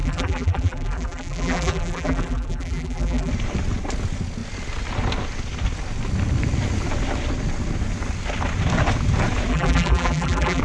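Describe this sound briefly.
Santa Cruz Blur cross-country mountain bike descending a dirt singletrack at speed: constant wind rumble on the camera's microphone, tyres on dirt, and many small knocks and rattles as the bike hits bumps.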